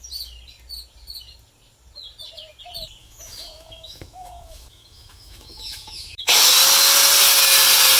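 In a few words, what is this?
power tool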